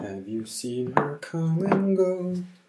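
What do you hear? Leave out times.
Metal hand tools and small acrylic parts knocking and clinking against the vise and wooden workbench as they are handled and set down: about a dozen separate sharp knocks.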